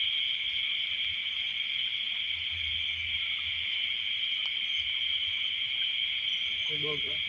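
Night insect chorus: a steady, unbroken high-pitched drone of many insects calling together.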